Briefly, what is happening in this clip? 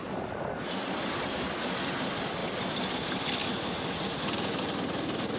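Go-kart engine running on track, its pitch rising and falling with the throttle, under heavy wind noise on an onboard microphone.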